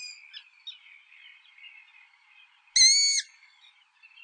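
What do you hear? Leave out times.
Long-eared owl chicks giving begging calls.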